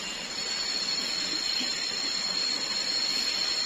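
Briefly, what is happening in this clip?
Tropical forest ambience: a steady, high-pitched insect drone with a soft hiss beneath it and a few faint chirps later on.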